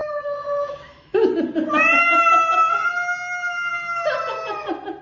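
A cat yowling at another cat in long, drawn-out wails, the threat call of a standoff. One yowl fades out about a second in and a second rises and holds from about two seconds in, with rougher, lower growling sounds between them and near the end.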